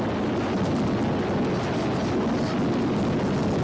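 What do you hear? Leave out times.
Fireworks display barrage: shells bursting so thickly that the bangs run together into one loud, continuous rumble with crackle, without pauses.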